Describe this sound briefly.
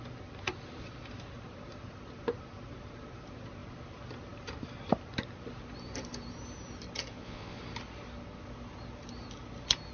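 Small, sharp metal clicks and taps, spaced irregularly, from tools and parts of a vintage camera being handled during disassembly.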